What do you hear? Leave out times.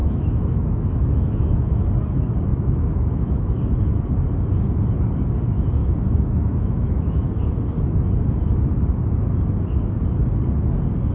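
Insects chirring steadily in an even, high-pitched chorus over a constant low rumbling background noise.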